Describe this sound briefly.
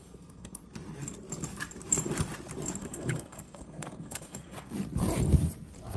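Hands handling a nylon roller bag: fabric rustling and the metal zipper pulls clicking and jingling as a pocket zipper is worked.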